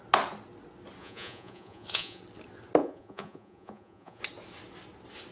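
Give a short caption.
Pliers and a metal hose clamp clicking and clinking in short, irregular knocks as the clamp is worked onto a rubber fuel hose.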